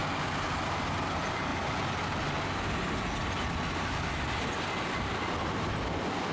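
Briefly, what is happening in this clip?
Heavy earthmoving machinery at work, its diesel engine running steadily, with a constant low engine hum under a dense mechanical din.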